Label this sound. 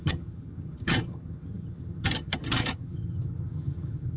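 boat gear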